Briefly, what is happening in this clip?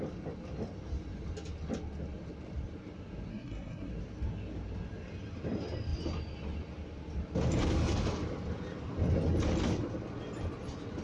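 Scania coach driving, its engine and road noise a steady low rumble inside the cabin.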